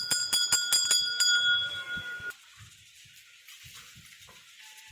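Metal temple bell struck rapidly and repeatedly, about five strikes a second, its clear ringing tones building over one another. The striking stops about a second in and the ring dies away by about two seconds in.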